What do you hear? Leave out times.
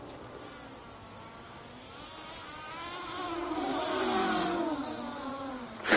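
Small Blade quadcopter's propellers buzzing, the pitch rising and falling as the drone changes throttle.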